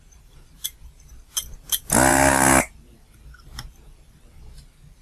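Desoldering gun's vacuum pump running in one short buzz of about half a second as it sucks solder off a resistor's joint, with a few light clicks of the tool against the board before and after.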